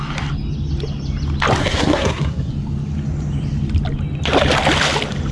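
Hooked freshwater drum splashing at the surface beside the canoe: two short splashes about three seconds apart.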